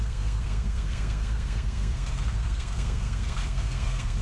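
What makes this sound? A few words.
car engine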